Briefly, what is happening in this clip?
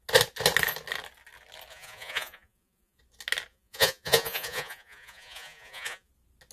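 Gumballs clattering and rolling down the plastic spiral ramp of a toy bubble gum machine, in repeated bursts of clicks separated by short pauses.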